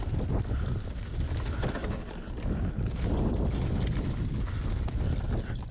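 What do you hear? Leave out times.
Wind buffeting a GoPro's microphone, mixed with the rattle of a downhill mountain bike riding fast over a rough dirt trail, with many short knocks from bumps along the way.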